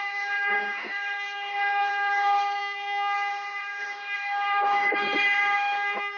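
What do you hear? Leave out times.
An air horn held in one long, steady note.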